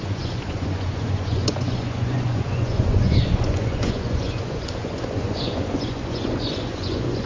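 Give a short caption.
A small bird chirping outdoors.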